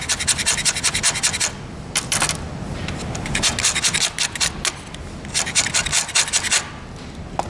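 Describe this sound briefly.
Blue chalk pastel stick scraped against a utility knife blade, grinding it into powder.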